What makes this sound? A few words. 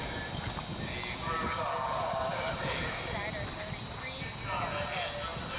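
horse hooves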